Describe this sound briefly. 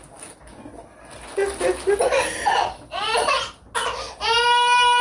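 A person crying.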